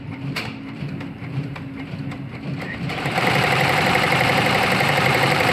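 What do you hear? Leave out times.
ZSK multi-needle embroidery machine stitching.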